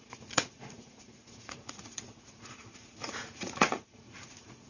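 Soft, scattered rustles and light taps of a toddler handling and turning the pages of a large picture book, with a sharper click about half a second in and a small cluster of louder rustles near the end.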